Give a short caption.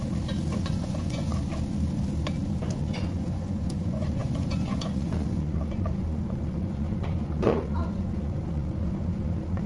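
Butter and chopped onion sizzling and crackling in a nonstick pot as they are stirred, over a steady low rumble.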